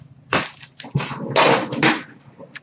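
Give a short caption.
Upper Deck card packs and their metal tin being handled on a glass counter.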